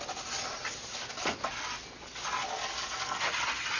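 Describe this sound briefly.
A dog working at a large wooden stick: irregular scraping of wood with several sharp cracks.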